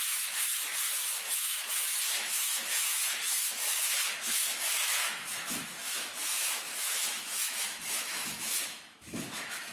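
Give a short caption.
Hand sanding of dried drywall joint compound with a handheld sanding block: quick, rhythmic rasping strokes up and down the wall to take down ridges in the mud.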